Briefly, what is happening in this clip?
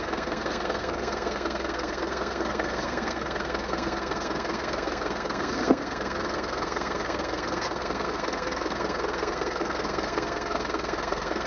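Forklift engine running steadily, supplying hydraulic power to a folding log splitter mounted on its forks.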